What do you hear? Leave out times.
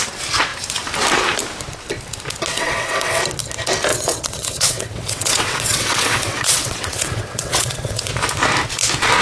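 Wood fire crackling and snapping in a small cast-iron wood stove, with sharp pops scattered throughout.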